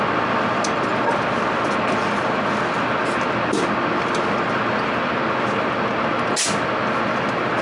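Steady background rush, broken by two sharp knocks about three and a half and six and a half seconds in, the second louder.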